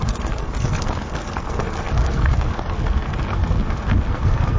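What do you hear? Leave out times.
Chromag Stylus steel hardtail mountain bike riding down a dirt forest singletrack: tyres rumbling over roots and loose soil, with sharp rattles and clicks from the bike and wind buffeting the microphone.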